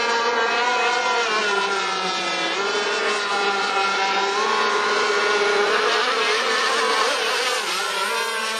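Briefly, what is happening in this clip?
Quad-engine 1.8 m model racing catamaran running at speed across the water.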